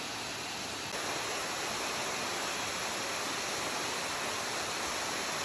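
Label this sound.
stream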